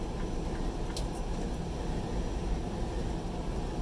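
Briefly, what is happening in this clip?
Steady engine and road noise inside a vehicle's cab at highway speed, with a low rumble and a few faint ticks.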